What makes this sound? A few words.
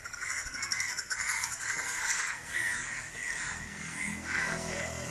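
crow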